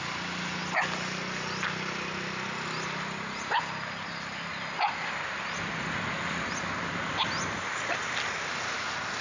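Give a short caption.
Dog barking.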